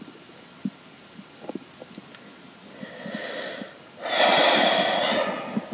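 A man breathing heavily through the nose: a soft breath about two and a half seconds in, then a louder one lasting about a second and a half.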